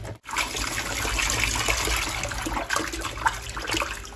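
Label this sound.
water splashing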